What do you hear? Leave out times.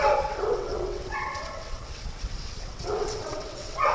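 Dogs giving high-pitched whines and yips in two bouts.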